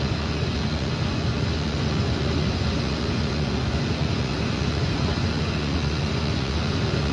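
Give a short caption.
Caterpillar diesel engine of a ZCU-20 diesel locomotive running steadily at close range while the locomotive stands coupled to coaches, a high whine riding over its rumble.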